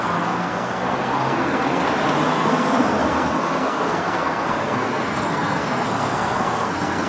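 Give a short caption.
City street traffic.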